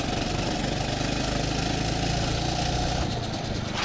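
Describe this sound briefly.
Go-kart engine running, heard onboard, its pitch and loudness rising and falling as the kart accelerates and lifts off through corners.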